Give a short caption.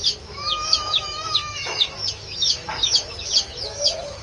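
A brood of baby chicks peeping nonstop.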